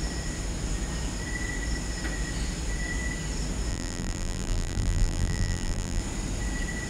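Crickets chirping in a steady chorus, several trills at different pitches, the lowest swelling and fading every second or two. A low rumble of background noise runs underneath.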